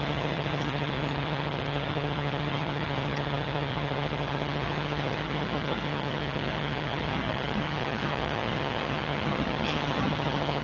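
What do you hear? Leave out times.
Steady outdoor noise with a low hum.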